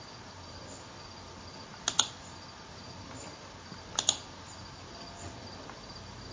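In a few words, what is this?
computer mouse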